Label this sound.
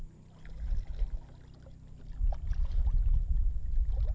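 wind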